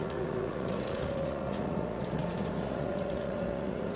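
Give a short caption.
Toyohashi Railway 780-series tram running and gathering speed.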